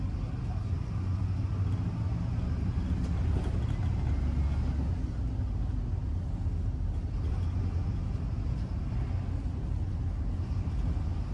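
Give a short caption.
Mercedes-Benz O814 minibus's diesel engine running under way with road rumble, heard from inside the Plaxton Beaver 2 saloon.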